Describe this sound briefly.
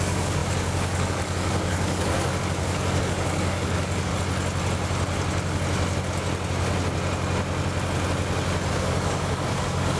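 Heavy engine idling at a steady speed, a constant low drone that never changes pitch.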